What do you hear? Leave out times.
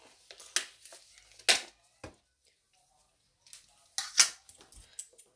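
Plastic packaging and a yogurt pot being handled and opened by hand: scattered clicks and crinkly rustles with a few sharper taps, as the foil lid is peeled back.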